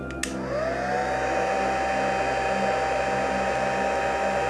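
Heat gun switched on with a click; its fan spins up with a rising whine, then runs steadily, blowing air with a high, even whine, heating heat-shrink tubing over a soldered wire joint.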